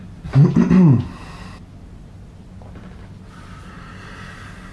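A short wordless vocal sound, a hum or sighed breath with its pitch sliding up and then down, about half a second in. It is followed by faint, steady room hiss.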